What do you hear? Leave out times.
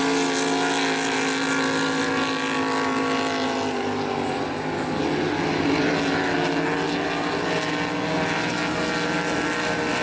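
Supercharged (blown) race-boat engines running flat out as several boats race past, a continuous engine note whose pitch sags and recovers a couple of times as the boats pass and turn.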